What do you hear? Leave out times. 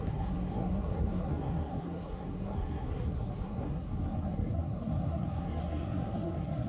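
Engine drone of a large container ship under way: a steady low rumble with a humming pitch, its higher hum slowly weakening.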